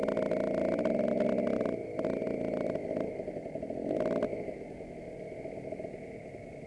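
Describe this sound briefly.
Enduro motorcycle engine heard from on the bike.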